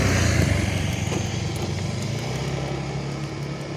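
A passing motor vehicle's engine, loud at first and fading steadily as it moves away.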